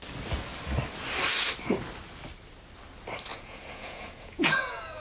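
Phone sleep-recorder clip of a person in bed: a breathy, rustling exhale with a couple of low thumps, then about four and a half seconds in a short moan that falls in pitch.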